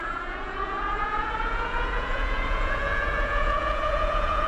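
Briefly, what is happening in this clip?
Dual Bafang 750 W geared hub motors of an e-bike whining under hard acceleration, the whine rising steadily in pitch and growing louder as the bike speeds up from about 13 to 35 mph. Wind rumbles on the microphone underneath.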